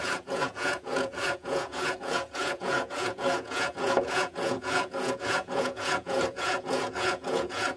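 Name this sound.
hand saw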